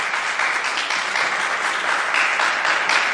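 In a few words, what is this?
audience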